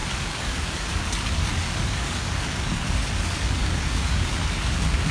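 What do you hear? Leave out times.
Rain from a severe thunderstorm falling steadily.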